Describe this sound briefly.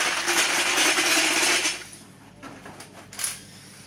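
Pneumatic impact wrench rattling on a rally car's wheel nuts in several bursts.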